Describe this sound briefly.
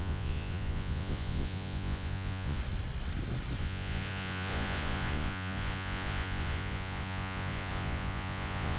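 Scooter riding along a road: steady wind rush on the microphone mixed with engine and tyre noise.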